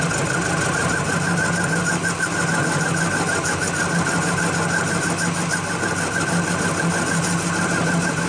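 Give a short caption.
A Chinese mini lathe running steadily while it turns a square mild steel bar held in a four-jaw chuck.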